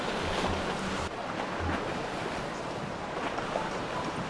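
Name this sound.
wind and water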